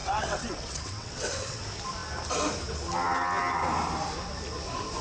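Cattle mooing: one long low call lasting about a second and a half, beginning a little over halfway through, with a shorter sound about half a second in.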